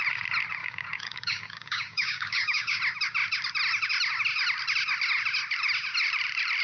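Dense outdoor chorus of calling animals: many quick chirps overlapping continuously, with a faint low hum beneath, starting to fade near the end.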